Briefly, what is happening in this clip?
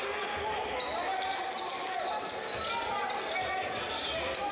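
Crowd noise at a live basketball game: many spectators talking and calling out at once, with a basketball dribbling and bouncing on the hardwood court, echoing in a large gymnasium.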